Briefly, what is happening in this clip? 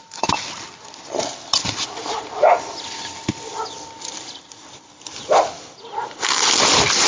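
White non-woven frost cloth rustling and flapping as it is pulled off a shrub, with a few knocks of bricks being lifted and set down on concrete.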